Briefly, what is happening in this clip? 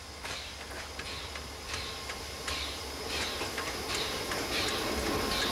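Small steam locomotive hauling passenger carriages past at slow speed, with a regular beat and wheels clicking over the rails, growing louder as it approaches.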